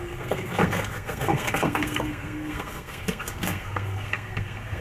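Kitchen knife slicing through a deboned milkfish and tapping on a plastic tray, heard as a few scattered clicks and knocks.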